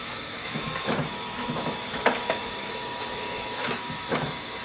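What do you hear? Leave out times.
HP OfficeJet Pro 9125e's automatic document feeder pulling pages through and scanning them: a steady motor whir with high tones and repeated sharp clicks as the sheets feed.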